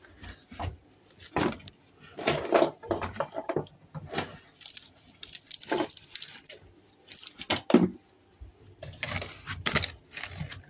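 Handling noise as plush toys are picked up and moved about: irregular rustling and soft knocks in a string of short bursts.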